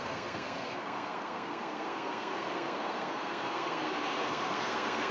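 Steady street traffic noise, growing slightly louder towards the end.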